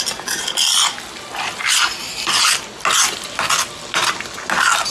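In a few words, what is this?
stirring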